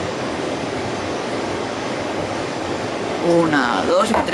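Steady rushing of river water. Near the end, a person's voice and one sharp crack of an axe striking a log on a chopping block.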